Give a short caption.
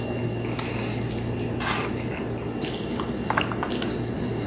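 Fingers squishing and mixing rice with canned sardines in tomato sauce: scattered short wet squelches and clicks over a steady low hum.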